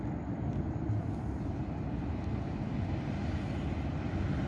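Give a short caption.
Steady road-traffic rumble from the nearby road.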